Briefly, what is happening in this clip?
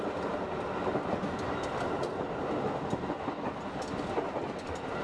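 Running noise heard aboard JR West 223 series electric motor car KuMoHa 223-3009: a steady rumble of wheels on rail with an even hum, and scattered short clicks from the track.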